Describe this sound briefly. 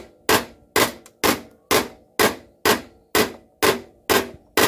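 Hammer blows on a Volvo V70's front fender while the panel is pried outward, knocking a kink out of the bent sheet metal to restore its shape.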